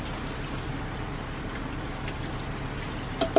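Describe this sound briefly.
Tap water running into a kitchen sink while dishes are washed.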